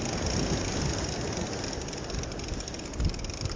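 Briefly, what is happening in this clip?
Surf washing over the rocks and wind buffeting the microphone, with a fishing reel being cranked close by as line is reeled in.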